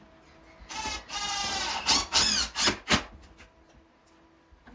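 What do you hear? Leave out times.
Power drill run in several short trigger bursts, its motor whine speeding up and slowing down with each pull.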